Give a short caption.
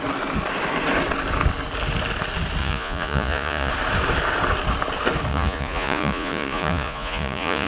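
Mountain bike rolling fast downhill on dry dirt singletrack: steady tyre rush over the trail with wind buffeting the camera microphone and a few knocks from bumps.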